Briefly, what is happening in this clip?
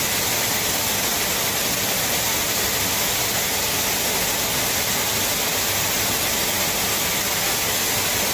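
Corn milling plant machinery running: a steady, even rushing noise with a faint hum.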